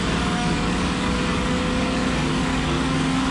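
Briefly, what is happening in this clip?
Chevrolet Opala race car engine running hard and accelerating.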